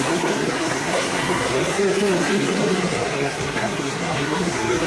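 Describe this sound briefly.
Car cabin noise while driving: a steady engine drone and road noise.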